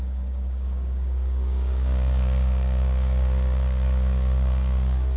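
A very loud, steady low bass tone from the eight Xion X8-series subwoofers in a Volkswagen Caribe, playing an SPL competition burst. It grows a little louder about one and a half seconds in and cuts off suddenly at the end. The run meters 163.7 decibels, close to the event record.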